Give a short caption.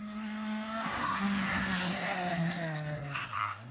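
Slalom race cars passing close, one after another, with the engine note climbing and dropping through throttle and gear changes and loud tyre noise on the tarmac.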